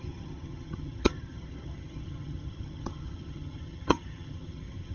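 Tennis rally: sharp knocks of a tennis ball on racket strings and court. The two loudest come about three seconds apart, with fainter knocks between, over a low rumble of wind on the microphone.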